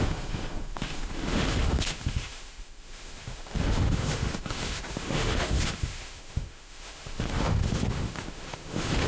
Person standing up, sitting down and rocking on leather couch. Leather stretching and squeaking. Can be used for foley and movements across materials and leather. Recorded with a zoom H6 recorder/ microphone on stereo. Recorded in South Africa Centurion Southdowns estate. This was recorded for my college sound assignment.